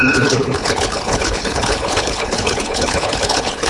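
Toy train running along its plastic track: a small motor's steady run with a dense, rapid clicking clatter.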